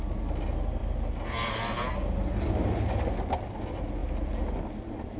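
Jeep Wrangler TJ crawling slowly over rock with a low, steady engine and drivetrain rumble. A brief rasping burst comes about one and a half seconds in.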